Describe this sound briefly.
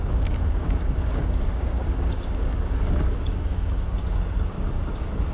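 Suzuki SJ413's 1.3-litre four-cylinder engine running as the vehicle drives along a rough dirt trail, with a deep rumble and engine pitch rising and falling. Scattered knocks and rattles from the body and the rough track are heard throughout.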